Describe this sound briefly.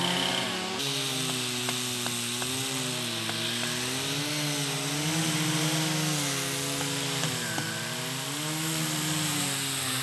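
Two-stroke chainsaw running and cutting into a wooden log, its engine pitch rising and falling as the carver works the blade in and out.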